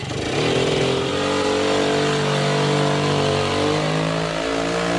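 Three-wheeled moped's small engine pulling away: its note rises as it picks up speed over the first second or so, then holds fairly steady as it rides off.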